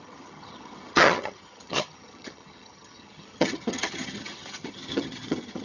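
Knocks and clatter of scrap vacuum cleaner motor parts being handled and dropped: a loud knock about a second in, a second one shortly after, then a run of smaller clicks and knocks in the second half.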